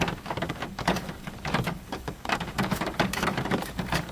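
Rain falling on a car's roof and windows, heard from inside the cabin as a dense, irregular run of small taps.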